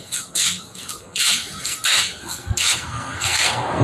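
A run of about eight soft scuffs and rustles, short and hissy, irregularly spaced.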